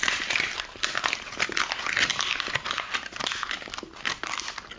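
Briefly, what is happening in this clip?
Plastic film and paper wrapping crinkling and crunching as they are handled, in several bouts with short silences between.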